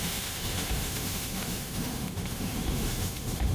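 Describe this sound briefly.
A steel ladle scraping and knocking in a wok as shredded cabbage, capsicum and carrot are stir-fried, sizzling.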